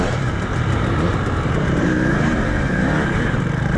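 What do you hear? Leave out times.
KTM enduro motorcycle engine revved in short throttle bursts.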